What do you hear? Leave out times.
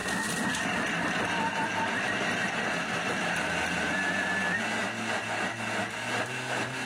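Thermomix food processor blending a spinach mixture.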